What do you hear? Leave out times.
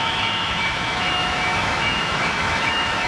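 O-gauge model trains running on three-rail track: a steady rumble and hiss of metal wheels on rail, with short high beeping tones repeating throughout.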